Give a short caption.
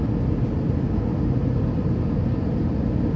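Steady cabin roar inside an Airbus A319, heard from a window seat over the wing on descent to landing: engine and airflow noise as an even, deep rumble that does not change.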